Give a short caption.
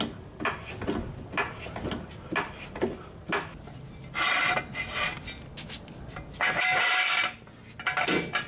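Metal hand tools clinking and scraping against a car's underbody: a string of sharp clicks and knocks, with several longer scraping rasps.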